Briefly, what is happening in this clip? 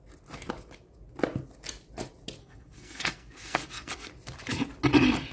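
Paper dollar bills and the clear plastic pages and zipper pouches of a cash-stuffing binder being handled.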